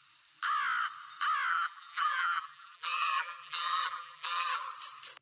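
Crow cawing: a run of about eight loud caws a little under a second apart, stopping about five seconds in.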